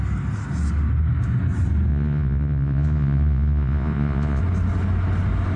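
Steady low rumble inside the cabin of a moving Audi RS e-tron GT: the electric car's road and drive noise at an even pace.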